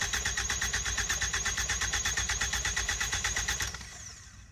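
Four-cylinder Ford Focus ST engine cranked on its starter with the spark plugs out for a compression test: a whirring starter with a rhythmic pulse. It stops about four seconds in.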